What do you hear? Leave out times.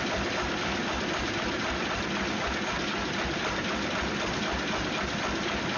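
Band sawmill machinery running steadily with no log in the cut: a continuous mechanical hum with a fast, regular low throb underneath.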